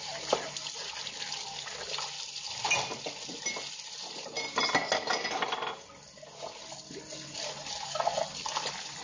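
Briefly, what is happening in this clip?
Tap water running into a stainless steel sink while glasses and a glass mug are rinsed by hand, with splashing and repeated short clinks and knocks of glassware.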